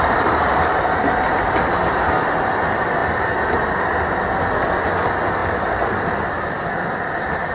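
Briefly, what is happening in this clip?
Gauge 1 (1:32 scale) model trains rolling on the layout's track: a steady rumble of metal wheels on rail with a low motor hum.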